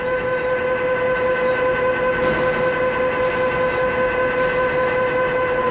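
A steady, even drone with a hiss behind it, starting to slide down in pitch right at the end.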